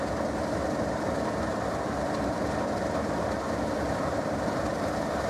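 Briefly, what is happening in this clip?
Test train coaches rolling in and slowing to a stop.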